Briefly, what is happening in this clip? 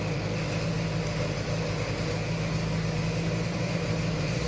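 Chevy 350 small-block V8 with MSD Atomic EFI running on an engine dyno.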